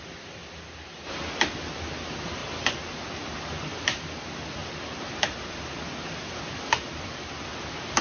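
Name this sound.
knife chopping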